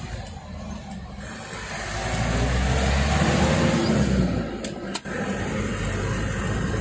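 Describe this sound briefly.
Truck engine heard from inside the cab while driving with a load of fill soil.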